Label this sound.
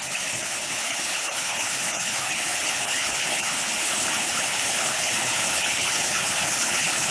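waterfall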